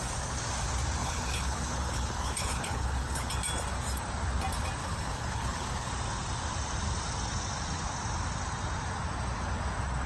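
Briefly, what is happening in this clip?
Steady outdoor background noise: a low rumble under a hiss.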